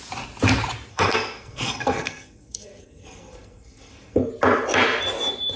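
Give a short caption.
Wooden desk-calendar blocks and cards being handled and set down on a wooden desk and into their holder.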